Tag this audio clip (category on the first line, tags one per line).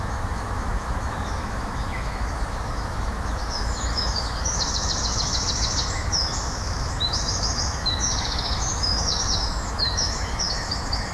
Soundscapes > Nature
alice-holt-forest
phenological-recording
field-recording
meadow
soundscape
nature
natural-soundscape
raspberry-pi